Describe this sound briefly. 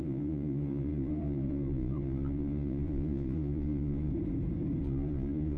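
Steady cabin noise inside a Boeing 737-800 during its descent: an even, low rumble of the CFM56-7B engines and rushing airflow.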